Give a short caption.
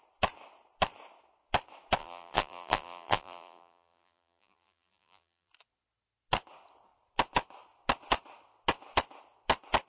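Tanfoglio Stock 2 semi-automatic pistol firing rapid shots, mostly in quick pairs on each target, each report with a short ringing tail.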